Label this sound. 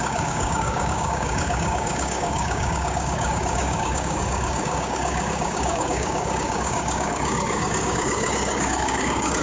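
bulldozer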